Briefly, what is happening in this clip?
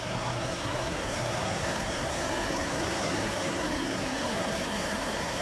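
Hyundai H-1's 2.5-litre CRDi four-cylinder turbodiesel idling steadily, heard from outside the van.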